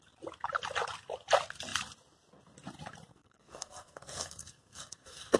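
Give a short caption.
Water sloshing and splashing at the bank as a carp is released by hand, in several irregular spells with small knocks.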